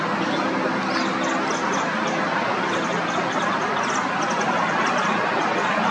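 Steady outdoor background noise with faint, short high chirps of small birds scattered throughout; the perched carrion crow stays silent.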